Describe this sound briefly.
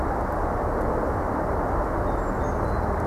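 A steady low background noise throughout.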